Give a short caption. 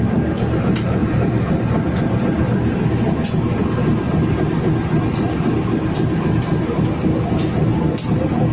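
Diesel engine of a standing passenger train idling: a steady low drone with faint steady tones, and light high ticks here and there.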